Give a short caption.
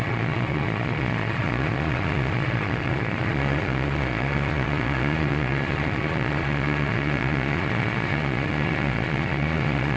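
Diesel engine of a Universal 651 tractor running steadily under way, heard from the cab as an even, loud drone.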